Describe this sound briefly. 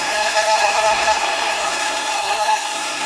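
Small toy drone built from Lego-type bricks flying: its motors and propellers make a steady high whine that wavers slightly in pitch as it holds its height.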